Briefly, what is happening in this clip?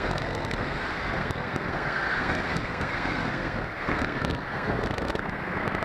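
Steady rush of wind buffeting the microphone of a nose-mounted onboard camera on a gliding radio-controlled sailplane.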